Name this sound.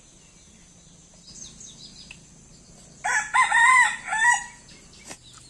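rooster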